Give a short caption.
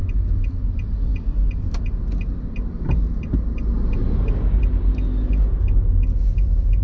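A car driving.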